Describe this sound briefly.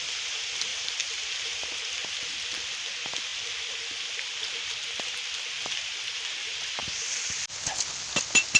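Steady rain on the forest.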